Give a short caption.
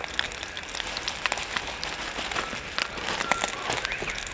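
Silver perch fillets and a whole fish frying in hot oil in a non-stick pan: a steady crackling sizzle with many small pops.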